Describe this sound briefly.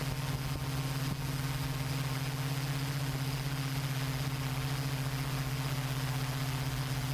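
Hexacopter drone's electric motors and propellers humming steadily, heard from on board.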